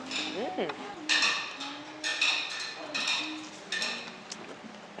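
Ceramic dishes and tableware clattering on a table in a string of short, sudden clinks and knocks, roughly one a second.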